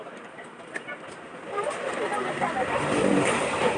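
People talking indistinctly over a low rumble. Both come up about two seconds in.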